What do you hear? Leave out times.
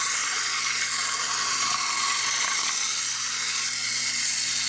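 Clockwork wind-up motor of a tiny toy Ecto-1 car whirring as the car runs along the tracks of a board-book map. It makes a steady, high buzzing whine that wavers slightly in pitch.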